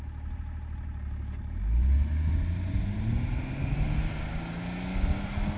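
BMW E39 530d's M57D30 straight-six turbodiesel, breathing through a Proex aftermarket exhaust, pulls away. It runs low and even at first, then about one and a half seconds in it accelerates, louder, with its note rising steadily as it drives off.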